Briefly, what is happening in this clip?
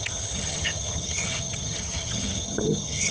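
Steady chorus of crickets and other night insects trilling.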